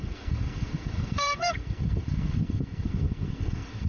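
A short vehicle horn toot, one brief beep about one and a half seconds in that steps slightly up in pitch at its end, over a loud, uneven low rumble.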